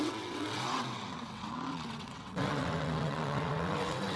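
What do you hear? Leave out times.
Lifted mud truck engines revving hard through a mud pit, their pitch rising and falling again and again, with abrupt jumps from one run to the next.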